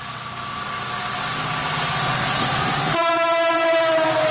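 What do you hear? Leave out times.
Passenger train locomotive horn sounding two blasts with a brief break.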